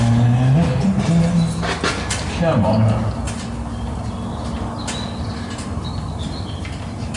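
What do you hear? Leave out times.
A man humming a few low notes while working under the car at the sump drain plug, with scattered light clicks from the work. The oil is not yet pouring.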